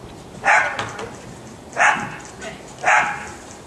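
A dog barks three times, single sharp barks about a second apart, followed by a short sharp click near the end.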